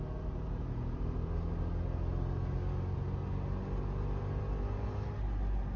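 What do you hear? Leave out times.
Trabant 601's two-cylinder two-stroke engine heard from inside the cabin while driving, with road noise underneath.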